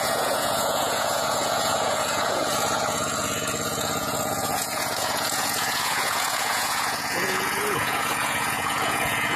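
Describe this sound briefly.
A small engine running steadily at a constant pitch, with people talking in the background.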